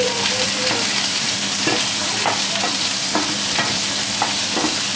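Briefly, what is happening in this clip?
Garlic and cherry tomatoes frying in oil in a non-stick pan, sizzling, with sharp taps and scrapes of a wooden spoon against the pan.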